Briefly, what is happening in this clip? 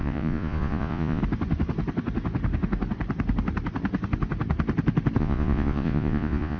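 Robinson R44 Clipper helicopter in cruise flight, heard from inside the cabin: a steady drone of rotor and engine with rapid, even rotor beats throughout.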